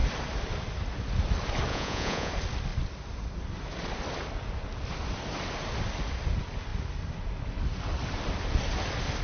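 Ocean surf washing onto a beach. The hiss of breaking waves swells and fades every few seconds over a constant low rumble.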